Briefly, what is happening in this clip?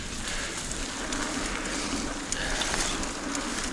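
Mountain bike rolling along a dirt track: tyres crunching and crackling over the gritty surface.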